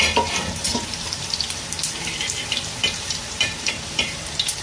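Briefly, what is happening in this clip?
Fish fillets sizzling in shallow oil on an iron dosa tawa, with a metal spatula scraping and clacking against the griddle several times as the fried pieces are lifted off.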